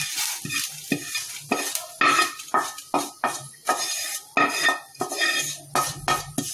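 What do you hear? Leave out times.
Wooden spatula scraping roasted cumin seeds out of a kadhai onto a steel plate.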